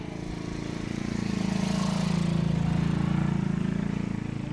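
A motor vehicle's engine passing by: it grows louder over about two seconds, is loudest near the middle, then fades away.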